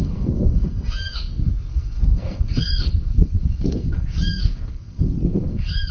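An animal calling: a short pitched call that rises and falls, repeated five times about every one and a half seconds, over a low rumbling noise.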